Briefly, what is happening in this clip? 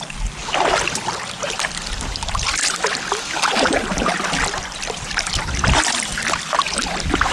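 Kayak paddle dipping and splashing through river water.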